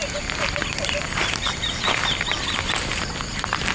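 A bird calling in series of short, evenly repeated chirps, about four a second, that come and go over a steady outdoor hiss. A few sharp clicks cut in, the loudest about three and a half seconds in.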